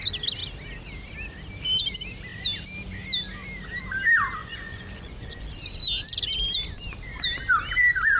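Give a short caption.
Songbirds singing.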